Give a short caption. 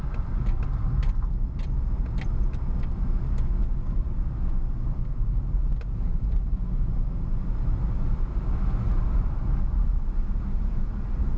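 Car driving, heard from inside the cabin: a steady low rumble of engine and tyres on the road.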